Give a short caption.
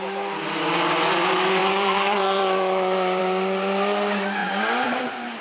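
Hill-climb race cars' engines revving hard up the mountain road, pitch climbing through each gear and falling at each shift and lift for the corners.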